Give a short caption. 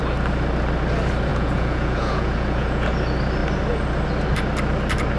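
Jeep Cherokee Trailhawk's 3.2-litre Pentastar V6 running steadily at low revs as the SUV crawls up a steep sandy off-road slope with a rear wheel in the air. A few short sharp clicks come over it.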